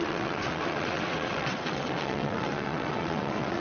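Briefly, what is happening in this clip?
Motor vehicles driving past close by on a city street: a steady, loud rumble of engines and tyres.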